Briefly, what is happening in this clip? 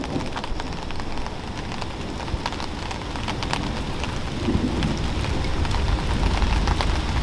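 Steady rain falling, with thunder rumbling in irregular surges.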